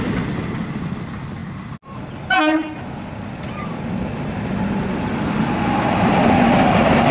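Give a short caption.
Long goods train of open steel wagons rolling past at speed: a steady rumble and clatter of wheels on the rails.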